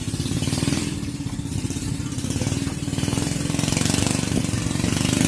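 A small engine running steadily, a low pulsing rumble that grows somewhat louder toward the end.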